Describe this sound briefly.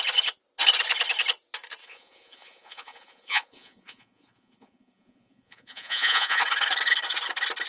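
Rasping scrape of an abrasive worked by hand against a rusty steel part clamped in a bench vise, in three long spells of rapid strokes with shorter strokes between. A faint steady hum sits underneath.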